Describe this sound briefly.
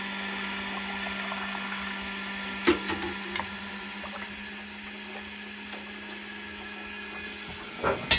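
Milk pouring from a metal ladle through a mesh strainer into the bowl of an electric cream separator, over the steady hum of the separator's motor. There are light metal clinks from the ladle and strainer.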